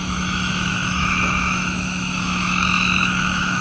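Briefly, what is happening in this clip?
A dense night chorus of spring peepers, with calls overlapping and coming and going in waves. A steady high cricket trill and a steady low hum run underneath.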